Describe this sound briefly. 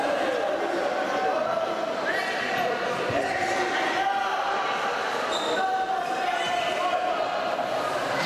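Several voices shouting almost without pause, echoing in a large hall, with a few short thuds among them.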